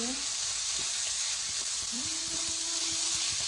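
Chicken fried rice sizzling steadily in a hot pan as it is stir-fried with dark soy sauce just added, with light clicks of stirring.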